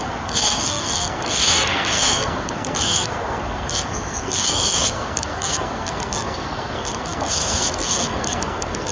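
Fly reel's click drag ratcheting in repeated short bursts of high-pitched buzzing while a hooked fish is played and the rim is palmed.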